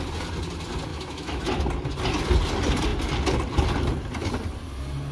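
Rear-loader garbage truck's engine revving up to power the hydraulics as the cart tipper lifts and dumps carts into the hopper, with clanking and rattling in the middle; the engine drops back to a steady idle near the end.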